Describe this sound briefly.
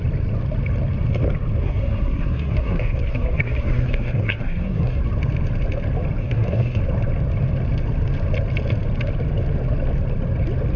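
Steady, muffled low rumble of river water flowing around a GoPro submerged in its waterproof housing, with a few faint clicks.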